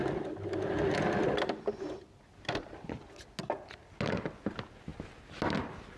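Janome electric sewing machine stitching for about two and a half seconds, top-stitching a bag lining closed. Then the machine stops, and a few sharp clicks and knocks follow, the loudest near the end, as the fabric is handled.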